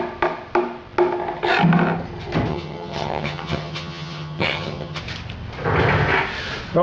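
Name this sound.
pouring water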